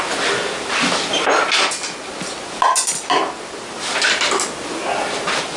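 Small hard clinks and scrapes of painting tools against a palette as acrylic paint is mixed, with a sharp clink about two and a half seconds in.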